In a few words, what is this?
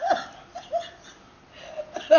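laughter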